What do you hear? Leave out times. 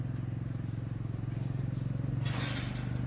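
Quad bike engine running steadily under load, towing a 2.5-tonne hoof-trimming crush.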